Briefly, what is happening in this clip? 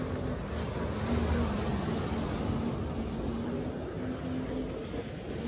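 Jet ski running at speed across choppy water: a steady engine drone with a slightly wavering pitch over the rush of water and spray.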